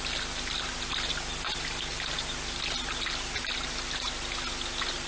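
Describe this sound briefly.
Male lion lapping water with his tongue: a fast, uneven run of small wet laps and splashes.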